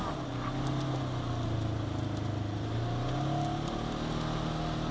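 Polaris RZR side-by-side's engine running as the machine drives along a dirt trail, its pitch rising briefly right at the start and shifting again about three and a half seconds in with the throttle.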